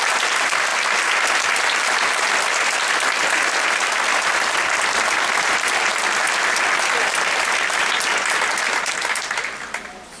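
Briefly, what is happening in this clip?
Audience applause for a school concert band.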